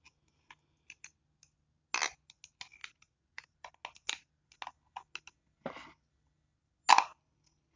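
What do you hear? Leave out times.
Close-up chewing with small mouth clicks, and a metal knife clicking against the inside of a glass jar while pepper slices are fished out: scattered short ticks, with a few louder ones.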